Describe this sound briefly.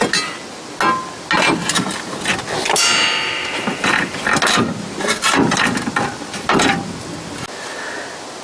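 Irregular metallic clinks and knocks of hand tools and steel suspension parts being handled at a car's front lower control arm and ball joint.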